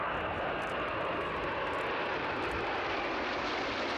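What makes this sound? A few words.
military aircraft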